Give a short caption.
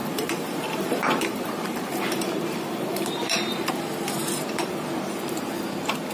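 A metal spoon clinking and scraping against a ceramic plate and a glass bowl as crumbled khoya is pushed off the plate and stirred into milk. Scattered clinks.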